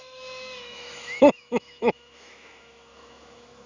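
Steady whine of a small RC park jet in flight, from its 2212 2700 kV brushless outrunner motor and two-blade 6-inch Gemfan Flash 6042 prop on a 3S battery. About one and a half seconds in, three short, loud chuckles from the pilot break in.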